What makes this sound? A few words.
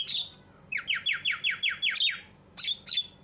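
myna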